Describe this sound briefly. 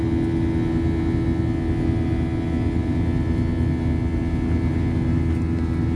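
Boeing 737-700's CFM56-7B turbofan engines running steadily at climb power, heard inside the passenger cabin beside the wing: an even roar with a low, steady hum of several held tones.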